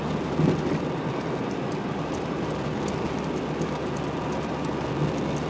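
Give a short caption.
Car driving slowly, heard from inside the cabin: a steady rumble of engine and tyres on pavement with a low hum and a few light knocks.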